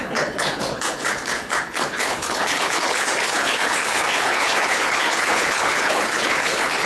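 Audience applauding: separate hand claps at first, filling out into steady applause from about one and a half seconds in.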